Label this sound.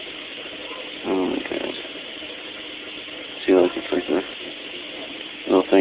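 voice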